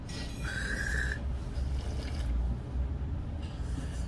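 Dining-room background noise: a steady low hum, with a short hiss about a second in.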